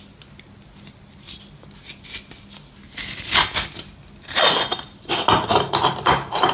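Aluminium parts of an old stovetop moka pot scraping and clinking against each other as the pot is handled and its funnel filter basket is worked out of the boiler. The sound comes in short bursts of clicks and scrapes during the second half.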